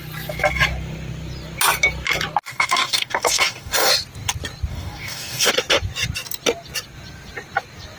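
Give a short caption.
Split bamboo pieces knocking and clattering against each other and the ground as they are handled and fitted into a square frame, in irregular clusters of short knocks.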